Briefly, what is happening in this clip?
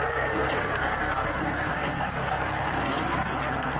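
Tractor engine running steadily, with a fast, dense ticking rattle over it.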